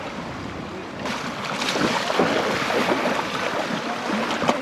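Shallow river water splashing and sloshing around wading legs and a loaded inflatable catamaran raft being walked through the current. It turns louder and closer about a second in, with many small splashes.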